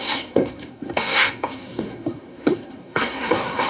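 Metal spoon stirring salt through fresh cheese curds in a metal pot, with irregular scrapes and clinks against the pot's sides.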